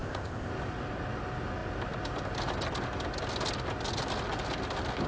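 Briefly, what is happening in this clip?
Scattered sharp knocks of hailstones, about an inch across, and rain striking a stopped vehicle's roof and windshield, heard from inside the cabin over a steady low rumble and a faint steady hum.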